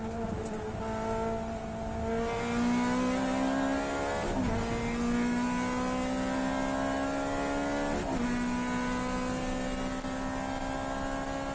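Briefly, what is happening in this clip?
Ferrari F430 GT race car's V8 engine heard from inside the cockpit under hard acceleration, its pitch climbing through the gears and dropping sharply at each of several quick upshifts.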